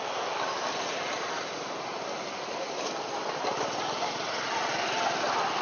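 Steady outdoor background noise: a distant traffic hum mixed with indistinct voices.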